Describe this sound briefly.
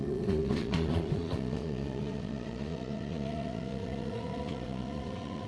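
Inside a Kawasaki C151 metro train: the traction motors whine with several tones slowly rising in pitch as the train accelerates, over a continuous rumble of wheels on rail.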